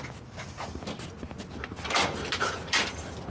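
A front door being unlatched and opened, with two sharp clicks of the handle and lock less than a second apart near the end.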